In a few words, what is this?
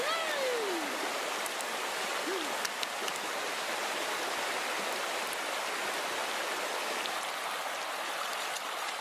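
rushing noise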